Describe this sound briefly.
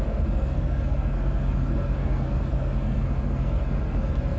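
Cabin sound of a Scania N280UB CNG city bus under way.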